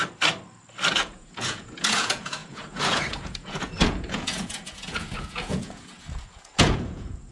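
Rear hatch of a Stutz camper shell being swung shut and its latch handled: a run of knocks, clicks and rattles, with one sharp knock near the end.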